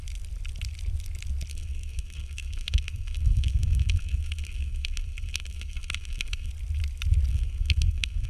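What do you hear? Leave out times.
Underwater sound through a camera's waterproof case: a muffled low rumble of moving water with dense fine crackling clicks over it.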